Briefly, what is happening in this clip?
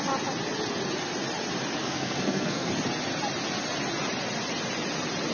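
Abbi Falls, a large waterfall in heavy flood flow, pouring onto rock and a churning plunge pool, making a loud, steady rush of water.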